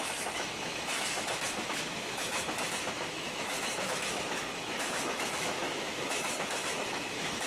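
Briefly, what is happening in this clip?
Freight train of container flatcars running past at speed, the wheels clacking over rail joints in a steady repeating clickety-clack over a continuous rolling roar.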